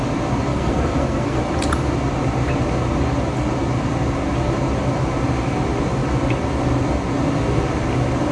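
Steady low hum of room ventilation or air handling, with a faint click about one and a half seconds in and another near the end.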